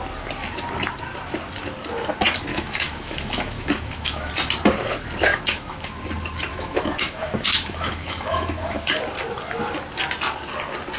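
Close-up eating sounds: chewing, lip smacks and wet mouth clicks, with fingers picking at fried tilapia and vegetables. They come as scattered short clicks at a low level.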